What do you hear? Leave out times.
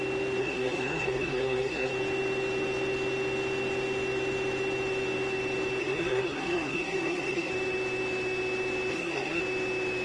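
Model airplane's motor and propeller whining steadily, heard from the onboard camera.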